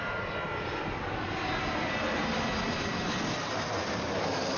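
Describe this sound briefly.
Airbus A320-family twin-jet airliner on final approach with its landing gear down, passing low overhead.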